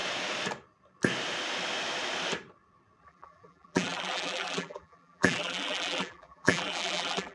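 Vestel steam generator iron letting out short bursts of hissing steam, about six in a row, each starting with a sharp click and separated by short quiet gaps. The steam is flowing again, the fault that kept the iron from steaming now cured.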